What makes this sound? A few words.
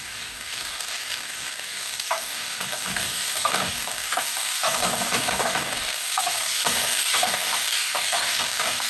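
frying food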